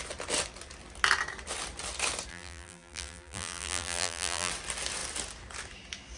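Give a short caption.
Crinkly packaging rustling and crackling on and off as a small package is opened and handled.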